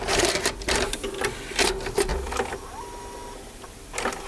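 A machine clattering: irregular clicks and rattles over a steady hum, with a brief steady tone about three seconds in.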